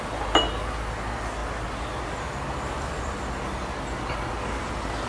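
A hanging metal seed feeder clinking once, sharply, with a brief ring, over steady outdoor background noise.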